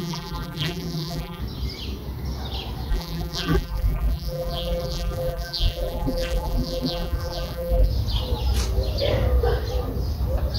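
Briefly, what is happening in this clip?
Birds chirping faintly and repeatedly over a low, steady background rumble.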